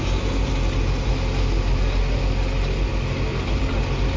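JCB 3DX backhoe loader's diesel engine running steadily as the machine drives slowly along a road, heard from inside its cab.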